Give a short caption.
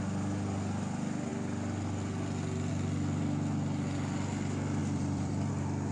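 Walk-behind gasoline lawn mower engine running steadily under load while cutting grass.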